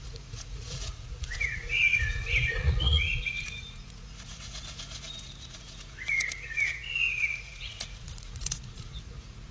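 A small songbird chirps in two short runs of quick, downward-sliding notes, the first about two seconds in and the second about six seconds in. In between comes a soft low rustle, and near the end a few faint clicks, as a female great tit shifts on her eggs in the moss nest.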